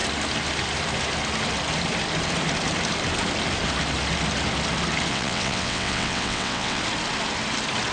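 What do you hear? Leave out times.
G-scale model freight train running on garden track.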